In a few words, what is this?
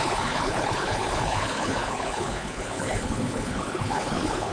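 ocean surf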